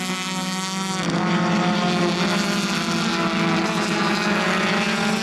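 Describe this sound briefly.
Racing touring-car engines. First heard from inside the cockpit, one engine holding a steady high note.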